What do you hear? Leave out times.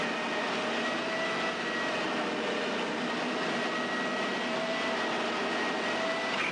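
Menck cable-operated crawler excavator working, its engine and drive running steadily with a wavering whine over the machinery noise.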